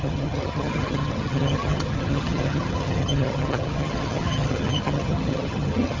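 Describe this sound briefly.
Off-road vehicle driving on the trail: a steady, dense low rumble of engine and driving noise with no break.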